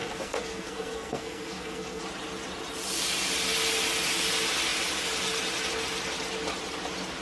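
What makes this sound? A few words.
sizzling pan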